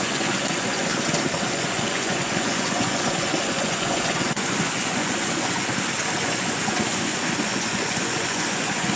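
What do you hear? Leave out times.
Steady rush of running water, with scattered faint clicks.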